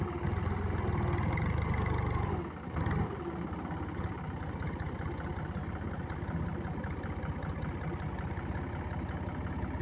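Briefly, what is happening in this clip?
Farm tractor's diesel engine labouring under a heavy trailer load.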